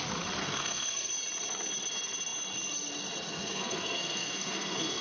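HAL Chetak helicopter's turboshaft engine and rotor passing overhead: a steady, high-pitched turbine whine over a constant rushing noise.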